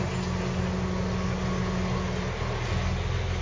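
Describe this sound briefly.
Flatbed tow truck's engine running close by, a steady low hum.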